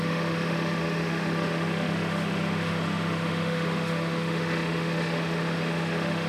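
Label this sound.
microwave oven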